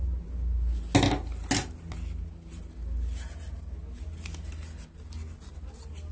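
Scissors cutting paper card: two loud sharp snips about half a second apart, then fainter rustling and handling of the paper.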